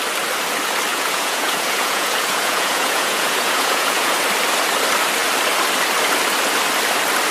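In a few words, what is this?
running water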